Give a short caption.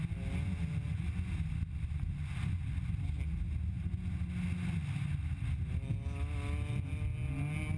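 A Citroën DS3 R1 rally car's engine heard onboard, revving up and dropping back again and again as it is driven hard through the gears and corners, over a steady rush of tyres on loose dirt.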